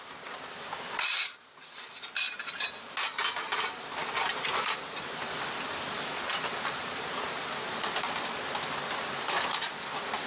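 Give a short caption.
Thin metal panels of a folding wood stove clinking and scraping against each other as they are unfolded and slotted together, with irregular sharp metallic clicks.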